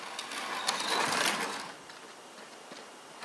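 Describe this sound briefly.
Large wooden sliding barn doors being opened.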